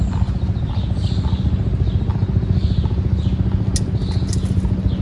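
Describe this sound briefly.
A steady low motor hum with a dense rumble.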